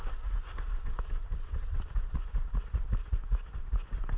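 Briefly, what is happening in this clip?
A camera strapped to a running dog's harness, jolted by its strides.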